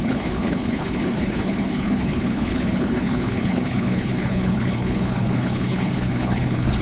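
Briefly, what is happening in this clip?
A steady, low, engine-like hum with several held tones.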